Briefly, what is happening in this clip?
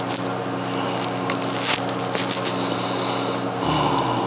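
Steady low mechanical hum.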